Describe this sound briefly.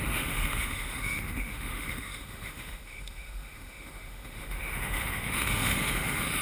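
Airflow of paraglider flight rushing over the microphone, rising and falling, with a variometer's short repeated beeps coming and going in stretches as the glider climbs in weak thermal lift.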